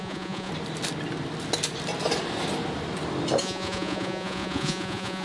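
Metal tongs clicking and clinking against a stainless wire rack as egg cakes are lifted, several short sharp clicks at irregular times, the loudest about three and a half seconds in, over a steady background hum.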